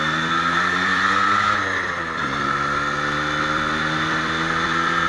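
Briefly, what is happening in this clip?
Yamaha RXZ two-stroke single-cylinder engine pulling under acceleration while riding.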